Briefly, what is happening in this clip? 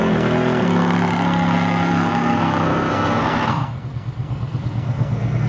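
A 1972 Chevelle SS's 502 cubic-inch (8.2 L) big-block V8 during a burnout, the rear tyres spinning and smoking.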